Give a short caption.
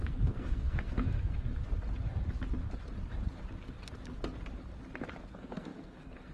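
Wind buffeting a GoPro's microphone as a mountain bike rides over a rocky trail, with scattered sharp clicks and rattles from the bike over the rocks.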